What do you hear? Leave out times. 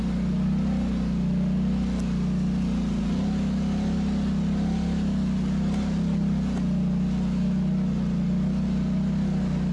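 Polaris Sportsman ATV's twin-cylinder engine running at a steady trail-riding pace, the revs rising and falling slightly.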